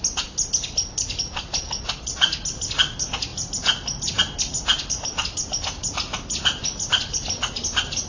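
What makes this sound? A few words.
red squirrel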